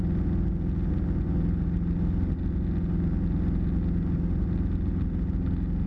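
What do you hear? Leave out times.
Single-engine light aircraft's piston engine and propeller droning steadily, heard from inside the cockpit in flight.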